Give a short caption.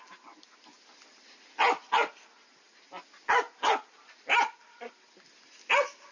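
A dog barking.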